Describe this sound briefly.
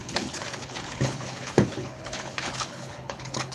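Scissors cutting through a paper pattern: a run of irregular short snips and paper rustle.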